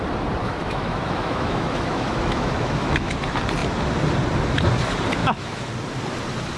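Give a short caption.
Ocean surf washing and churning against rocks, mixed with wind buffeting the microphone, with a few faint clicks.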